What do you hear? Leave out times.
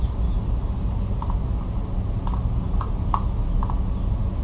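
Computer mouse clicking: about eight single clicks at uneven intervals, over a steady low hum.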